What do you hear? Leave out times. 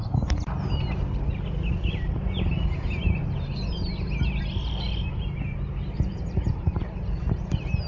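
Small birds chirping and calling in many short notes, some as quick falling whistles, over a low steady rumble.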